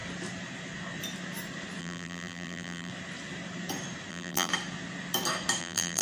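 Metal fork and spoon clinking against ceramic bowls and plate while eating: a few light isolated clicks, then a quick run of about five clinks in the last couple of seconds, over a steady faint hum.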